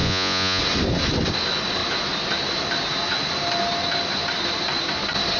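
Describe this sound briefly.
Foam extrusion line running: steady machinery noise with a constant high-pitched whine.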